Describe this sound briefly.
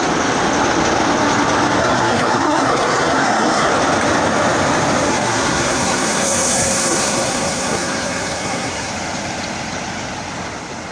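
Class 47 diesel-electric locomotive's Sulzer twelve-cylinder engine running as it draws slowly past with its coaches, growing louder to a peak as the locomotive goes by and fading as the coaches follow.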